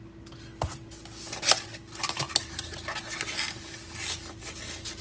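Hard plastic graded-card slabs and their packaging being handled: a few sharp plastic clacks, the loudest about one and a half seconds in, followed by a run of rustling and crinkling.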